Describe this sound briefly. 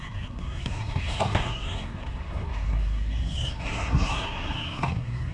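Blackzon Slyder Turbo, a small brushless electric RC truck, running over skate-park concrete. Its motor whine rises and falls with the throttle over the rolling of its tyres, and several sharp knocks come as it bounces over bumps and lands.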